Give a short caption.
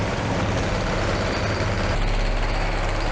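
Several pneumatic jackhammers breaking up concrete at the same time: a continuous, loud, overlapping clatter that echoes in the tunnel.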